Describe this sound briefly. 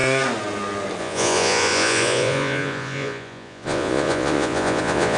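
Derbi GP1 scooter engine revving as it pulls away.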